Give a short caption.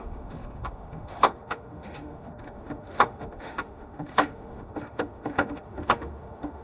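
Hand wrench and socket clicking and clinking on metal as bolts are driven in.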